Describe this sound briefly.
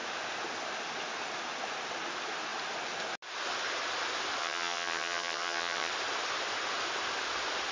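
Rushing water of a rocky mountain stream running over small cascades, a steady even rush.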